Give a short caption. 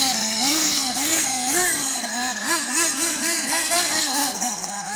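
Small engine of a radio-controlled model car, idling.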